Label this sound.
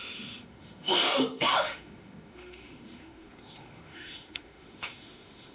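cough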